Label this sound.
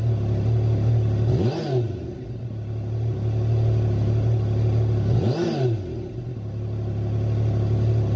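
motorcycle exhaust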